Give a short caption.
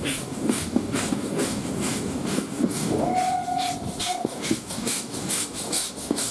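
S&DJR 7F 2-8-0 steam locomotive working a train, its exhaust beats and steam hiss coming back along the coaches in a fast, even rhythm.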